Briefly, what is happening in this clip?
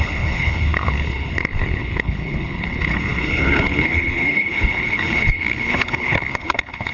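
1986 Honda CR250's single-cylinder two-stroke engine revving up and down hard through a motocross lap, picked up by a camera worn by the rider. It comes with a few sharp knocks along the way.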